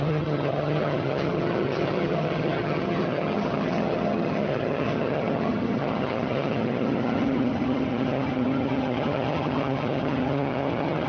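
London Underground 1967 Stock train accelerating out of a station, heard from inside the car: the electric traction motors' whine climbs slowly and steadily in pitch over the rumble of the wheels on the rails.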